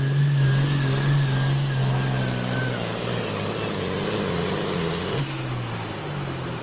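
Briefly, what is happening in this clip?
John Deere pulling tractor's diesel engine running hard under load as it drags a weight-transfer sled.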